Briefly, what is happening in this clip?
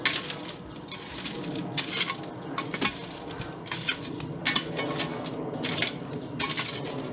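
A garden hoe scraping soil back and forth over a wire-mesh sieve screen, with repeated sharp clinks and rattles as stones and the hoe blade hit the metal mesh: soil being sifted through into a tub below, leaving stones and roots on top.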